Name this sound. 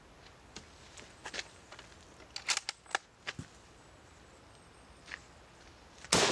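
rifle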